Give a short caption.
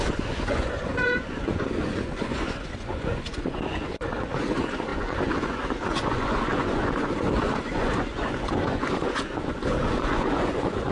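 Electric mountain bike riding down a snowy trail: tyres crunching through snow, the bike rattling and knocking over bumps, and wind on the microphone.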